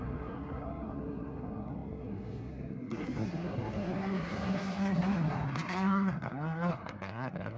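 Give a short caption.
Rally car engines on an ice track: one car passes at steady revs.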